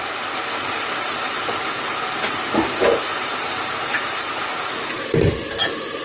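Pineapple pieces in brown-sugar syrup sizzling steadily in a frying pan. Near the end a glass pan lid clatters down onto the pan with a couple of knocks, and the sizzling turns muffled under it.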